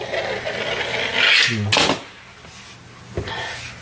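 A small yellow-handled knife cutting through a sheet of fondant on a plastic-covered counter, a scraping rasp about one and a half seconds in that ends with a sharp tap of the blade, then quiet handling.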